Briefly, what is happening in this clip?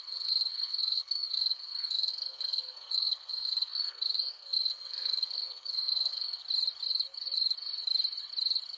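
Crickets chirping steadily.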